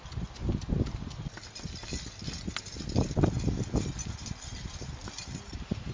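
Stone pestle pounding red chilies in a stone mortar: a run of dull, uneven thuds, loudest about halfway through and thinning out near the end.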